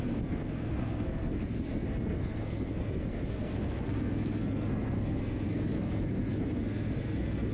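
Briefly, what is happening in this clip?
Triumph Scrambler 900's parallel-twin engine running steadily at expressway cruising speed, with wind and road noise.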